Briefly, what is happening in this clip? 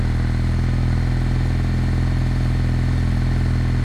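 Kawasaki W800's air-cooled parallel-twin engine running at low speed, its pitch rising and falling as it is revved and pulls away a couple of times, heard from the rider's position.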